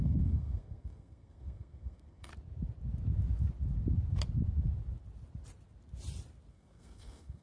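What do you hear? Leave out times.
Wind buffeting the microphone in an open field.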